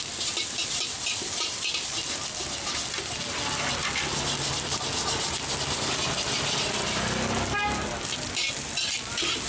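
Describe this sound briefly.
Metal spatula scraping and clattering against a steel wok as fried rice is stir-fried, over a steady sizzle.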